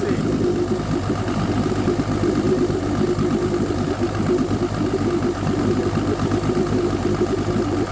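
Evinrude G2 200 HP V6 two-stroke outboard idling steadily with its cowling off, run in a barrel of water and Rydlyme descaler to clear scale from its cooling passages.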